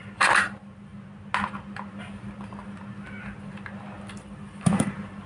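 Handling sounds of hands working a wire into the screw terminals of a switch on a metal mounting plate: a few short clicks and knocks, the loudest just under half a second in and another about four and a half seconds in, with a faint steady low hum underneath.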